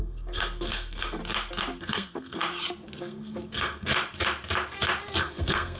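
Chef's knife dicing an onion on a wooden cutting board: crisp knife strokes about three a second, with a short pause near the middle.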